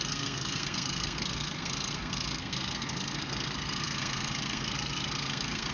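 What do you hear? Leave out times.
Small gasoline engine of a portable hydraulic rescue-tool power unit running steadily at constant speed.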